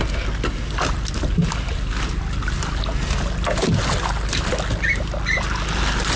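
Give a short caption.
Irregular knocks and clatter of handling work.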